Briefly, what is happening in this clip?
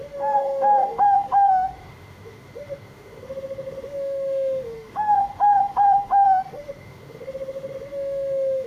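Zebra dove cooing.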